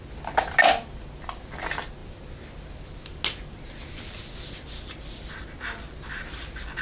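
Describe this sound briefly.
Small off-camera handling noises during paper crafting.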